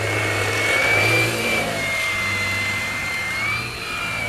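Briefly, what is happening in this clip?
Small RC foam airplane's BM2410-12 brushless outrunner motor and 12x6 propeller whining, the pitch stepping up and down with repeated throttle changes.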